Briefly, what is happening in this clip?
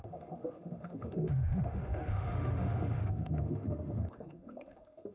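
Diver breathing underwater through a regulator.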